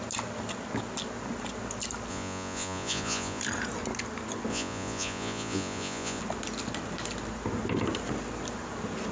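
Close-miked eating sounds from crispy pata (deep-fried pork knuckle): chewing and biting with many scattered sharp clicks and crunches, and a louder crunch about seven and a half seconds in.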